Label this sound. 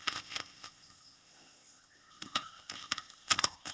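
handling noise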